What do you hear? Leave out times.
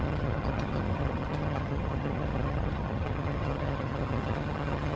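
A bus's engine and road noise, heard loud and steady from inside the driver's cab as it drives along a highway.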